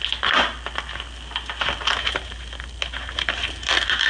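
Clear plastic page protectors in a ring-bound scrapbook album crinkling and crackling as the pages are turned and handled, in short scattered bursts. The loudest crinkle comes about half a second in, and a quick run of small crackles comes near the end.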